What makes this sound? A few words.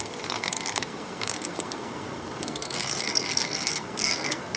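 fly tying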